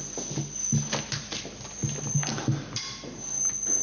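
Irregular low thuds of footsteps and knocks at a lectern as a man steps up to it, picked up by the lectern microphones. Several sharp clicks fall among them, over a thin, steady high-pitched whine.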